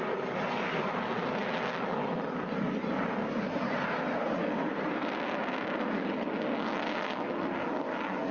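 F-22A Raptor's twin Pratt & Whitney F119 turbofans making steady jet noise as the fighter flies past.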